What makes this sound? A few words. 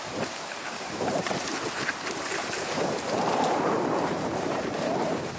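wind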